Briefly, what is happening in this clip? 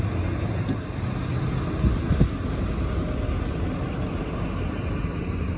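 A car running at low speed, heard from inside the cabin: a steady low rumble of engine and tyres.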